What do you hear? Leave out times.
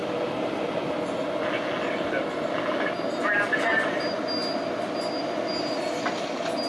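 A steady background hum, with a few brief, faint handling noises of wires and cables being worked inside an opened transceiver chassis.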